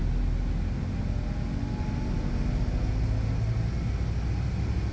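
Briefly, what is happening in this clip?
Scania K280UB bus's engine and ZF automatic gearbox under way.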